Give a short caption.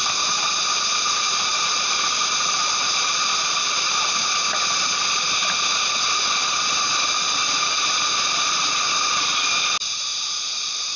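Steady high-pitched insect chorus, many layered droning bands like cicadas in the tree canopy.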